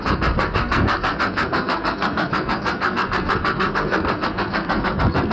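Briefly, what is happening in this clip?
GWR Manor-class 4-6-0 steam locomotive 7828 Norton Manor working its train, its exhaust a quick, even chuffing that grows steadily louder, with the carriage wheels running on the rails, heard from an open carriage window behind the engine.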